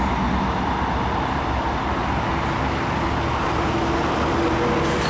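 Steady freeway traffic noise, an unbroken rush of passing vehicles.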